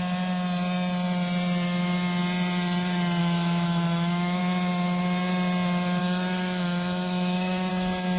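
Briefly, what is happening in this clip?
Holzfforma G660 two-stroke chainsaw, a Stihl MS660 clone, running at full throttle as its chain rips through Eastern red cedar on a chainsaw mill.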